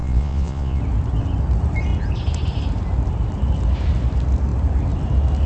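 Outdoor park ambience with a steady low rumble. About two seconds in comes a short wavering animal call of about half a second, with a brief chirp just before it and a faint one about three and a half seconds in.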